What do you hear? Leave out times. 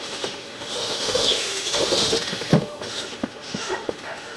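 Electric radio-control monster trucks racing on a dirt track: high motor and gear whine that rises and falls with the throttle, with a few sharp knocks as they land off jumps.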